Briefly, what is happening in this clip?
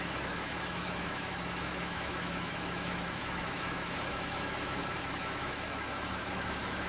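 Ford TW-25 tractor's turbocharged six-cylinder diesel running with no exhaust fitted, so it blares straight from the open turbo outlet. A steady turbo whistle is heard.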